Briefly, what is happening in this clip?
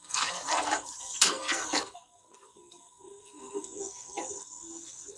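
Metal spatula stirring and scraping chicken curry around a steel kadhai, with a steady high sizzle underneath.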